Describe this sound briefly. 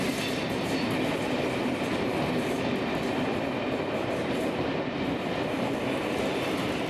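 Rake of Pullman coaches rolling steadily past, the steady running noise of their wheels and bogies on the track.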